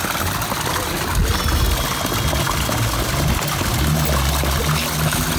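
Waterfall water pouring and trickling, a steady rush. A single thump about a second in, and a low rumble in the last couple of seconds.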